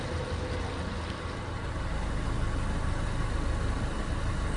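Narrowboat engine running steadily under way, a low rumble that gets louder about two seconds in.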